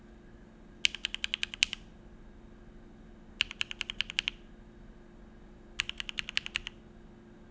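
Mechanical keyboard with lubed Opblack linear switches on an aluminum plate (Geonworks Frog, CRP keycaps) being typed on in four quick bursts of about nine keystrokes each, with short pauses between them.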